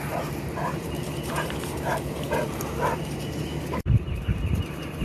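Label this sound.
dog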